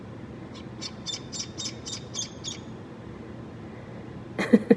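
Newly hatched duckling peeping: a quick run of about eight short, high-pitched peeps over about two seconds. A brief louder sound follows near the end.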